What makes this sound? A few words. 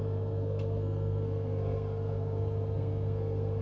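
washing machine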